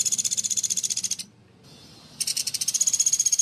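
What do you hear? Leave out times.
Sunda pygmy woodpecker calling.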